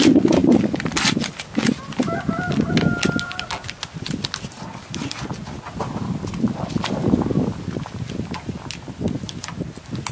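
Scattered light knocks and clicks of a wooden board and block being handled and held against a plank wall, with a louder rubbing noise in the first second. A brief pitched call or squeak sounds about two to three and a half seconds in.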